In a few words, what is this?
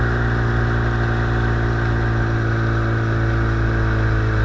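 outboard motor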